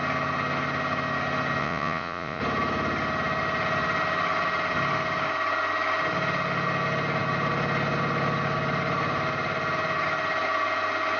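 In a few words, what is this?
milling machine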